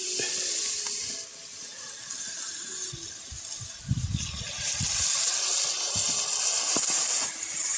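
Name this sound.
sizzling food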